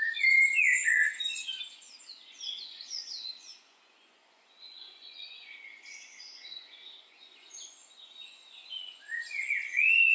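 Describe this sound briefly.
Wild birds chirping and singing: quick high trills and chirps with a few lower, sweeping calls, coming in spells with short quiet gaps.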